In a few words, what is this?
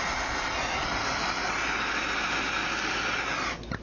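gas torch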